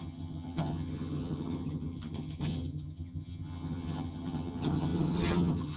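A boat under way: a steady low rumble with a few sharp knocks, the loudest about five and a half seconds in.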